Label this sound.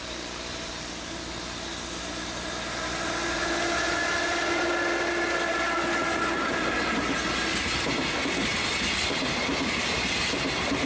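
freight train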